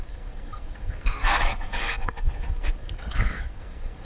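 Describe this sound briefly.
Muffled underwater water noise through a diving camera's housing.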